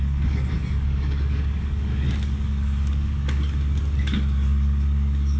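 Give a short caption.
Diesel engine of a 1988 Caterpillar D4C bulldozer running steadily under load as it works shale gravel.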